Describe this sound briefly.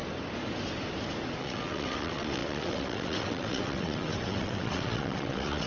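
Freight train of tank wagons rolling past at close range: a steady rumble of steel wheels on rails with light clicking over the rail joints.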